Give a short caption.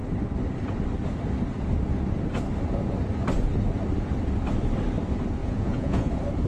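MÁV Bzmot diesel railbus running along the line: a steady low engine and running drone, with wheels clicking over rail joints now and then, growing gradually louder.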